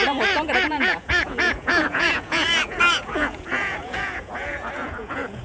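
Ducks quacking in a quick run of short calls, several a second, thinning out and growing fainter over the last couple of seconds.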